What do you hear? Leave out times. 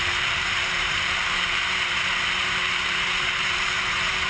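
Sport motorcycle engine running at a steady highway cruise, heard under loud wind noise rushing over the helmet-mounted microphone.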